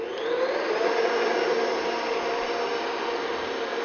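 Electric stand mixer motor spinning up as it is switched on, then running steadily as it beats buttercream frosting in a metal bowl.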